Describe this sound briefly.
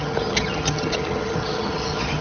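Small sharp metal clicks and ticks as the spring-loaded bolt assembly of a Union cylinder night latch is handled and fitted together, coming in irregular clusters, with a steady hum underneath.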